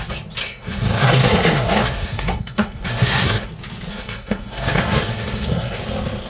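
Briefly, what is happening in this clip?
Push lawn mower being wheeled across a wooden floor: an uneven rolling rumble and rattle from its wheels and deck, with scattered knocks and bumps, louder in surges.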